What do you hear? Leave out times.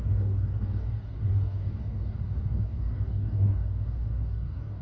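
Interior running noise of a JR West 321 series electric commuter train, heard inside an unpowered trailer car (SaHa 321-31): a steady low rumble of wheels on the rails with the car body's hum, at an even level throughout.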